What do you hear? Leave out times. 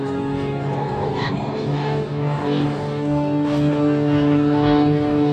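Propeller-driven aerobatic plane flying overhead.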